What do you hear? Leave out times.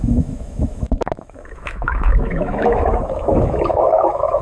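Muffled underwater sloshing and gurgling of pool water churning around a submerged camera as a swimmer dives and kicks close by.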